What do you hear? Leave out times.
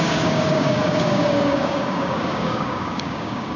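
Electric multiple-unit passenger trains in an underground station: traction motors whining down in pitch as one train slows along the platform, over a steady rumble of wheels on rail.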